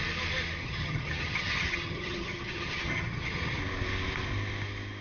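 Small motorboat underway: its engine running with a steady low hum under the rush of the wake and wind on the microphone. A sharp knock about four seconds in, and the sound fades out at the end.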